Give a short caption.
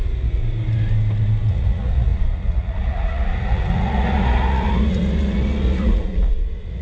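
Turbocharged SR20DET inline-four engine of a Nissan 240SX heard from inside the cabin under hard track driving, its pitch repeatedly rising and falling through acceleration and corners.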